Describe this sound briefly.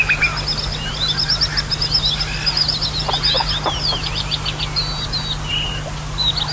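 Many small birds singing at once in a dense chorus of quick, high chirps and trills.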